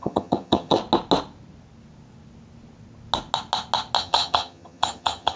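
Rapid light metallic taps, about five a second, in three runs separated by short pauses, with the loudest tap at the very end.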